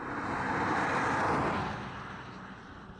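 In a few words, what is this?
car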